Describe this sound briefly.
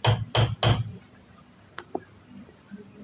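Hammer knocking in a nail.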